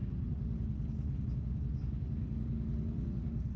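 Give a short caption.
ATV engine running steadily while riding, with a dense low engine note whose pitch shifts slightly with the throttle.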